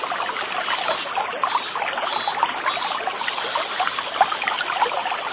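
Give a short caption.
Water trickling and splashing close by a plastic kayak as it is paddled along a slow river, a steady crackly dribble of small ticks. Faint high chirping comes and goes over it.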